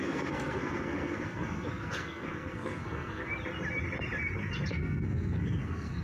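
Outdoor ambience: a steady low rumble with a few short bird chirps in the second half.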